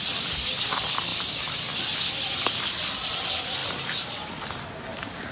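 Outdoor ambience: a steady high-pitched chorus hiss, with a few faint clicks, that fades away about four seconds in.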